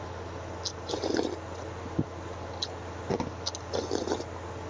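A person eating noodle soup: several wet slurps and mouth sounds of taking noodles and broth off a spoon, with two short knocks, over a steady low hum.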